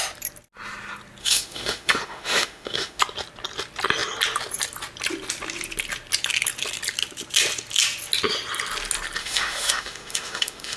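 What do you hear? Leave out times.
Close-miked eating of pani puri: crisp, hollow puri shells cracked open with the fingers, bitten and chewed, giving irregular crunches and crackles, some louder than others.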